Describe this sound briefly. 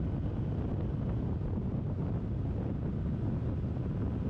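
Steady, loud wind rush buffeting the microphone of a Yamaha Tracer 900 motorcycle riding at about 75 to 85 km/h, with engine and road noise blended in underneath.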